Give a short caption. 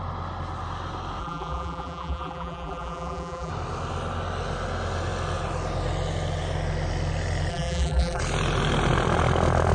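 A helicopter approaching and coming in close.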